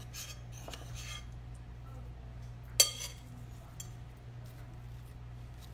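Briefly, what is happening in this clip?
A metal spoon scraping and clinking against a bowl of shredded chicken filling.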